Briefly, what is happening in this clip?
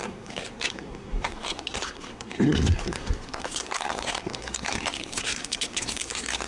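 Foil wrapper of a 2013 Bowman baseball card pack crinkling and tearing as it is opened by hand.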